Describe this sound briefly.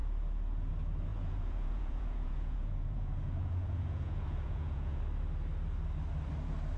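Sportfishing boat underway at speed: a steady, loud engine drone with the rush of churning water from the hull and wake.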